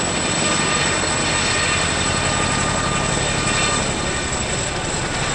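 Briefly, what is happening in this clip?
CH-47 Chinook tandem-rotor helicopter flying slowly with an underslung load: a steady rotor beat under a high turbine whine.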